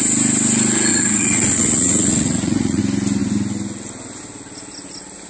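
A low droning engine hum swells and then fades out about four seconds in, over a steady high-pitched insect trill.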